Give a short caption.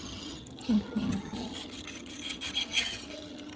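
Table knife and fork cutting through tomato and mozzarella slices, the knife scraping and rubbing on a ceramic plate, with light clicks of cutlery.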